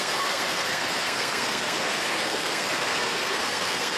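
Steady rushing hiss of water: rain falling on a flooded street and the floodwater around it.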